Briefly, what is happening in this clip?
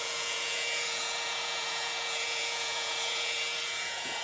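Electric heat gun running steadily, its fan blowing with a constant whine as it heats heat-shrink tubing over a battery cell.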